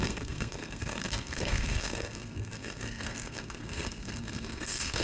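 Clear plastic wrap crinkling as hands peel it off a hardcover journal, in irregular crackles, with a louder burst of crinkling near the end.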